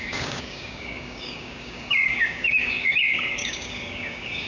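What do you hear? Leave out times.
Birds singing.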